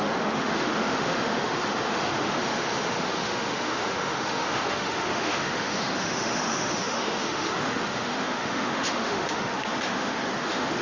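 Steady outdoor rushing noise with no voices. A bird gives a quick trill of repeated high notes about six seconds in, and a few sharp clicks come near the end.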